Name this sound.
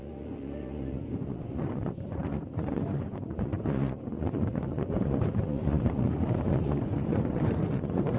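wind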